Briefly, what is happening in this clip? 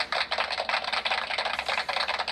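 Applause.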